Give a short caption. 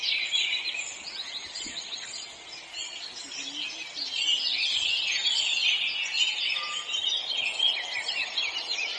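A dense chorus of many birds chirping and calling at once, growing louder and softer in turns.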